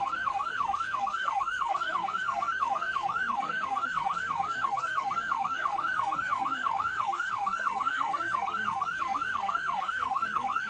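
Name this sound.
police siren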